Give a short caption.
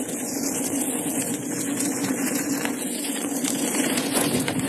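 Inmotion V5F electric unicycle riding over a dirt path: a steady hum with the noise of the tyre rolling on dirt and gravel, and wind on the microphone.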